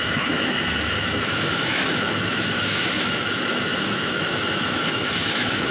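A shop rag rubbing over the oily steel valve plate of a hydraulic drive motor: a few soft cloth swishes over a steady background hiss.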